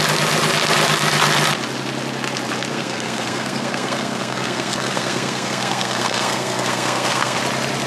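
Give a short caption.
Tow tug's engine running steadily as the vehicle moves over gravel.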